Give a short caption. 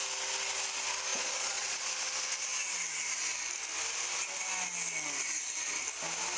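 Electric angle grinder with a grinding disc, running continuously as it cuts into the plastic housing of a Kärcher pressure washer.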